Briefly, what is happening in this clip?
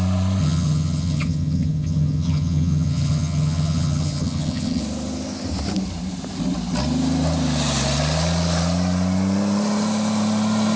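1977 Jeep CJ-5's 3.8-litre straight-six engine working hard in low gear as the Jeep ploughs through deep snow, its revs rising and falling again and again as the driver gets on and off the throttle.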